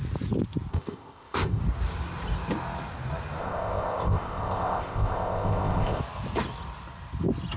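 A BMW 530d's car door shuts with a single sharp thud about one and a half seconds in. Then a steady low rumble of handling noise, with a few light knocks.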